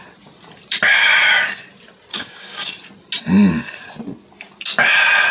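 A person tasting a sip of beer: mouth clicks and lip smacks, a breathy exhale through the mouth about a second in and another near the end, and a short low hum in between.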